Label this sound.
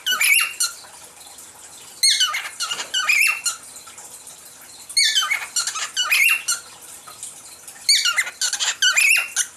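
parrot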